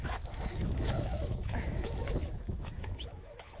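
Wind buffeting the microphone, with the handling noise and soft whir of a spinning reel being cranked during a fight with a fish.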